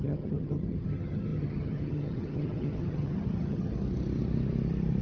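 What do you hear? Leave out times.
Steady engine and road noise from a vehicle driving through city streets at night, with other cars and motorbikes passing.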